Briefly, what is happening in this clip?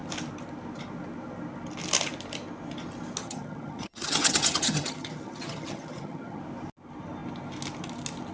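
Mostly quiet with a low steady hum. A few short spells of faint clicking and rustling come from spices being sprinkled over dry puffed rice in a steel bowl.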